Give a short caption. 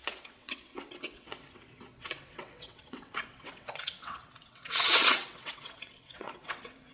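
Close-miked eating of octopus and flat glass noodles: steady wet chewing and mouth smacks.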